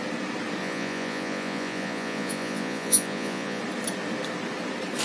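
Small steel parts of a ratchet torque wrench head clicking and clinking as they are handled and fitted: a sharp click at the start, a bright metallic clink about three seconds in, and a few lighter ticks after it, over a steady low hum.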